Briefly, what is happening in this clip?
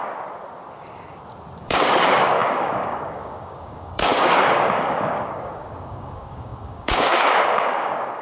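Glock 48 9mm pistol firing Winchester white box ammunition.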